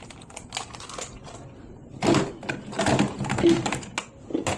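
Hard plastic toys clattering and knocking together as hands rummage through plastic storage bins: scattered faint clicks at first, then a denser, louder clatter from about two seconds in.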